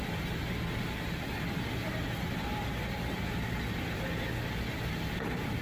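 Steady low mechanical rumble with a hum, with a single sharp knock about five and a half seconds in.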